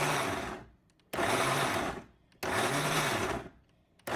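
Countertop blender chopping chunky salsa (tomatoes, onion, cilantro) in repeated pulses of about a second each, with short pauses between them. The motor spins up and winds down with each pulse.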